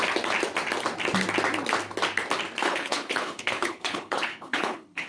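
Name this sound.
applause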